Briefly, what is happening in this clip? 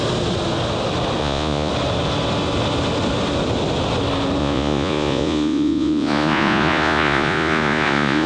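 Formula Gloria racing car's 1000 cc Yamaha engine at full racing speed. Its note climbs and drops back several times through the gears.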